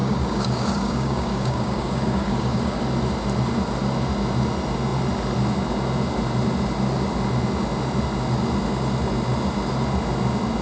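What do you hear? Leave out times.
Steady low hum with an even hiss, unchanging throughout.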